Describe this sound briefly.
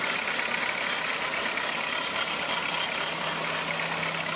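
1914 Sunshine Auto Header running as it harvests wheat: its engine and threshing works make a steady, unbroken mechanical drone.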